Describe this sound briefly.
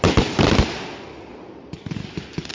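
Aerial fireworks bursting.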